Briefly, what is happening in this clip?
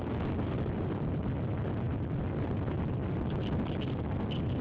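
Many off-road dirt-bike engines running at once, a loud continuous mass of engine noise that keeps the recording near full level throughout.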